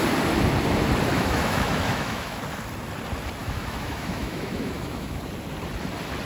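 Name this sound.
ocean waves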